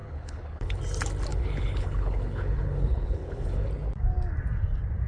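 River water splashing and trickling over a low rumble, the sound changing abruptly about a second in and again a little after four seconds.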